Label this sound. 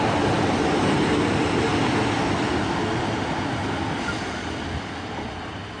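train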